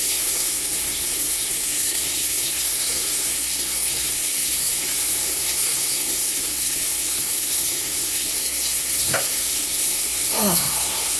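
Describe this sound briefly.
Kitchen tap running steadily into a stainless steel sink, the water splashing over raw chicken gizzards being rinsed and cleaned by hand.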